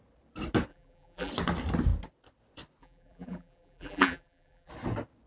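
Cardboard graphics-card retail box being handled and opened: the inner box slides out of its printed outer sleeve in several separate scrapes, rubs and taps, the longest lasting about a second.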